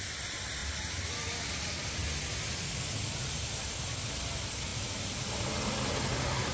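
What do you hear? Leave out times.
Wind rushing hard over the microphone with a steady low rumble, as heard riding a roller coaster.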